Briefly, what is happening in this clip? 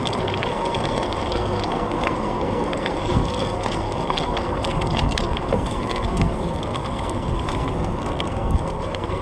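Bicycle ridden along a rough towpath: steady tyre rumble and wind noise.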